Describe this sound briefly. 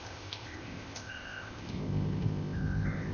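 Steady rain falling on Bodhi tree leaves, with scattered drop ticks.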